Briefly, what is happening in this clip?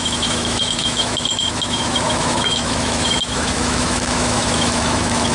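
Metal takoyaki picks clicking and scraping against a cast-iron takoyaki pan as the balls are turned, in quick runs of light metallic ticks with a faint ringing, over a steady sizzle of the cooking batter.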